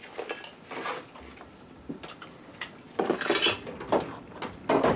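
Small clicks and clattering of a plug and cable being handled and plugged in, louder about three and a half and five seconds in, as the microscope's USB power cable goes into an extension cord.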